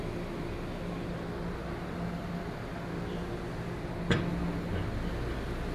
Yilan Station, Yilan City - Walking in the station
From the station platform, Through the underpass, Went to the square outside the station
Sony PCM D50+ Soundman OKM II
Yilan County, Taiwan, 5 July 2014, 08:30